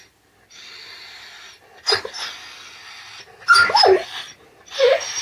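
Weimaraner vocalizing in a playful dog argument over a toy: a few short drawn-out calls, the loudest about three and a half seconds in sliding down in pitch, then two shorter ones near the end.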